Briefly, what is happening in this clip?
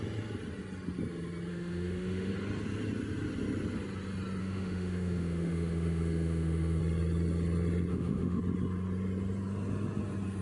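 Electric winch on an off-road buggy hauling it up a steep slope on its rope.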